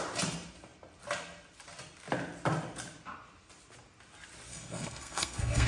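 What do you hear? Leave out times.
A whole roast sheep being pulled apart by hand and cut with a knife on a metal tray: irregular cracks and tearing as joints and meat come apart, with knocks against the tray.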